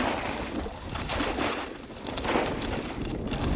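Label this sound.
skis on snow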